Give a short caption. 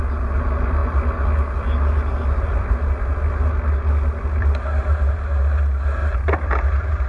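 Wind rumbling on a moving bicycle's handlebar-mounted action camera, with tyre and road noise and scattered sharp clicks and rattles as the bike runs over bumps in the pavement.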